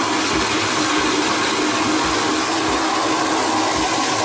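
Toilet flushometer valve flushing: a loud, steady rush of water into the bowl with a faint steady whine in it. The flow is strong enough to splash the hand held over the bowl, a sign that the flushometer's water pressure is set too high.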